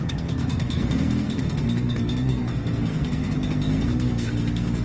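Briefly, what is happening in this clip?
Steady rumble of road traffic with vehicle engines running, over quick, light metallic clinks of a spoon stirring in stainless steel cups.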